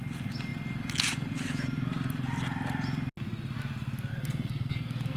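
Dough frying in a wok of bubbling hot oil, with a few sharp crackles near the start as the piece goes in, over a steady low rumble. The sound drops out for an instant a little past halfway.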